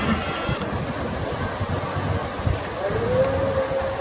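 Uneven low rumble of wind buffeting the camera microphone. About three seconds in, a faint thin tone rises and then holds steady.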